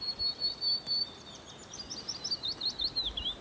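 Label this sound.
songbird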